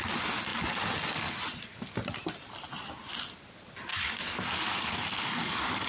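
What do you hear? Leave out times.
A brush rubbing and rustling across a glossy woven plastic shopping bag. It comes in three spells of strokes with short pauses between them, smoothing the bag's creases.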